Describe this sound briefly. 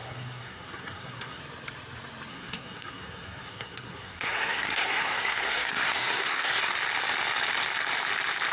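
A spoon stirring sauce in a ceramic bowl, a few light clinks over a low hum.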